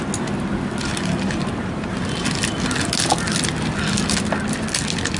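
Thin plastic sheet crinkling in small crackles as it is pressed over a plastic cup and fastened with a rubber band, with one sharp click near the end.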